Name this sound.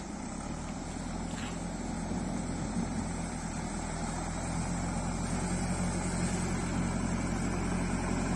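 backhoe loader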